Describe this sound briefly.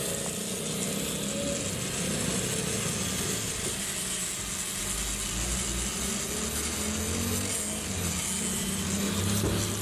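Electric grinder running steadily against the metal of an air impact wrench part.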